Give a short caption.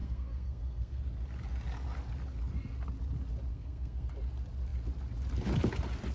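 Small trawl fishing boat's engine running with a steady low drone, under the rustling and knocking of a trawl net being handled on deck.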